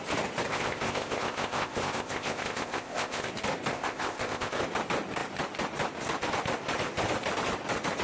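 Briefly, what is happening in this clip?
Batteria alla bolognese: a long chain of firecrackers strung along a rope at ground level, going off in a rapid, unbroken rattle of bangs. It starts suddenly as the chain is lit.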